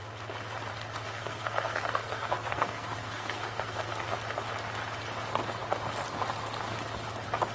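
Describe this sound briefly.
A car rolling slowly over gravel: tyres crunching and popping small stones, over a low steady engine hum.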